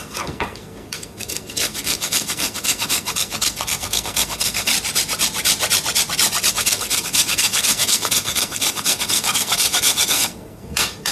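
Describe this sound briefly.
A block of hard coconut cream grated on a handheld stainless-steel rasp grater.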